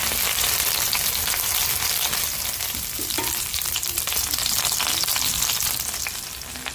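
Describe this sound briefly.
Chicken-breast cubes sizzling in hot oil in a cast-iron skillet.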